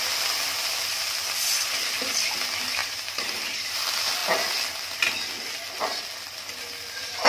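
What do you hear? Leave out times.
Masala and oil sizzling in a metal kadhai just after about a cup of water has been poured in, the hiss slowly dying down. A flat metal spatula scrapes and stirs the pan several times.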